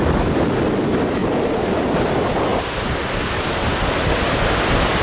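Steady rushing noise of the Bhote Koshi river's whitewater, with wind buffeting the microphone.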